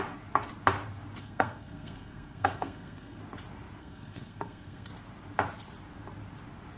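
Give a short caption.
Irregular knocks and taps of a glass mixing bowl as hands knead a stiff dough in it.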